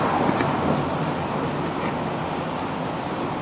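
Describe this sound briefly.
Strong, gusty wind rushing steadily.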